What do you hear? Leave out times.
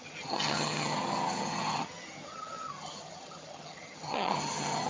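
A sleeping pug snoring.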